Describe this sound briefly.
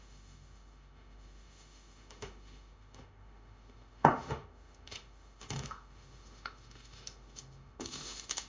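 A few plastic knocks as desiccated coconut is tipped into an electric chopper and its blade assembly is fitted.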